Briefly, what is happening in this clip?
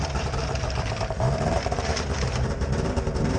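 Arctic Cat ZL600 snowmobile's two-stroke twin engine running smoky just after a cold start.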